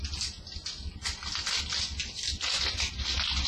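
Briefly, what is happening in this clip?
Crackling and rustling of O-Pee-Chee card pack wrappers, made of a tough papery foil, and of the cards as they are handled, in irregular bursts with a few louder crinkles, over a steady low hum.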